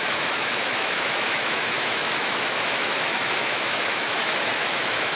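Heavy rain falling, a loud, steady hiss that drowns out everything else.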